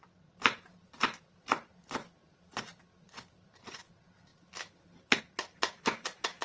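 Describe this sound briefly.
Kitchen knife chopping a bell pepper on a wooden cutting board.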